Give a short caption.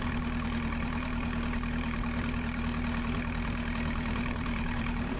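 Engine of a wooden motorboat running steadily under way, with a humming tone.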